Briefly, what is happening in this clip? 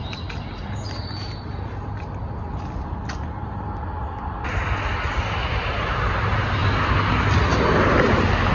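Outdoor background noise.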